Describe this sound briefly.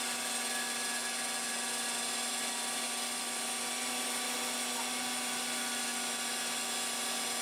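Phlatprinter CNC mill's spindle cutting a fibreglass sheet, running as a steady whine made of several even tones over a hiss of cutting noise, without a break.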